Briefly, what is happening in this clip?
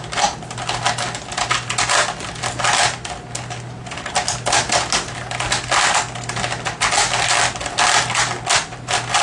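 A Type A 3x3 speedcube turned rapidly by hand through a timed solve: a fast, uneven clatter of plastic layer turns with a few short pauses.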